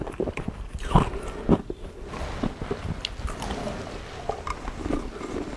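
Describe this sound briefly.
Frozen coloured ice cubes being bitten and chewed close to the microphone: a quick, continuous run of sharp, cracking crunches.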